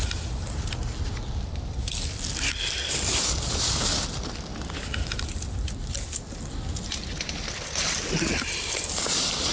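Wind rumbling steadily on the camera microphone, with scattered crackles and clicks of handling noise.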